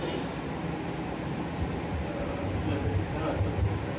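Steady background rumble of a band room with instruments and amplifiers on, a short hiss in the first half-second, and a few soft low thuds near the end.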